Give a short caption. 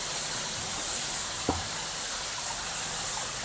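Steady rush of water falling down a rock face from a waterfall.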